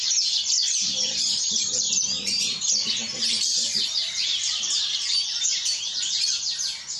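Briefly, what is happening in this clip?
Many small finches chirping together, a dense, continuous chorus of rapid high chirps and twitters from a mixed aviary flock.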